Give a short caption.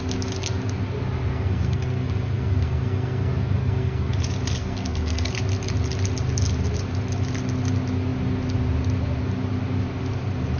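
Wrapped toffees and sweets being handled and set down, their plastic wrappers crinkling in several short clusters, over a steady low hum.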